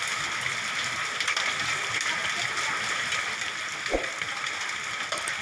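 Heavy hail and rain falling into the house through the gaps left by blown-off roof tiles, a dense steady patter pelting the floor and metal pots and lids. A single sharp knock comes about three and a half seconds in.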